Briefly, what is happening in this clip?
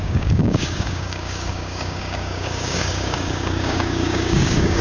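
A motor vehicle passing.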